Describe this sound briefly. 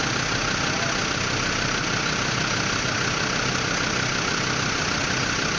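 A vehicle engine running steadily, its sound and level unchanging throughout.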